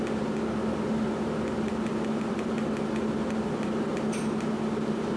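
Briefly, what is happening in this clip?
Steady background hum with a constant low drone, over which the buttons and dial of a Panasonic Lumix S5IIX camera give faint small clicks as they are pressed and turned to set the time and date.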